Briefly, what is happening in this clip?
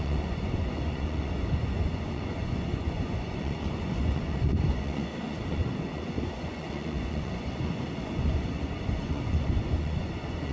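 Long freight train of covered hopper wagons rolling slowly past, a steady low rumble of wheels on the rails with irregular knocks.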